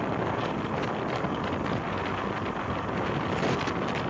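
Strong wind buffeting the microphone of a camera on a moving motorbike: a loud, steady rushing noise.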